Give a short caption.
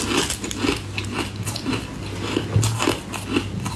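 Close-up biting and chewing of clumps of snowy, frozen ice.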